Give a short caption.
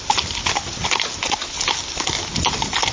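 Curly mare's hooves clip-clopping on a paved road in a steady, even rhythm as she pulls a cart.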